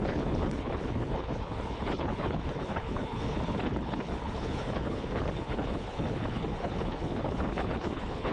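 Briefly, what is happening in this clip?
Passenger train coach running along the rails, heard from its open door: a loud, steady rumble of wheels on track.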